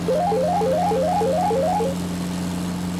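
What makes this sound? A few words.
engine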